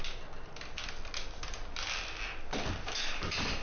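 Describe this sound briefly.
Irregular clicks, taps and short rustles of a video camera and tripod being handled and set up, over a steady low hum.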